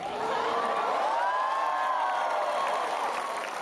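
Large convention-hall audience cheering, many high voices overlapping, with clapping underneath. It swells about half a second in and eases off near the end.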